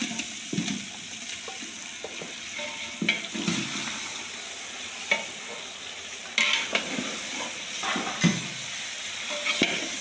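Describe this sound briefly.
Chicken pieces and masala sizzling in a large metal pot while a metal spoon stirs them, scraping and knocking against the pot's sides.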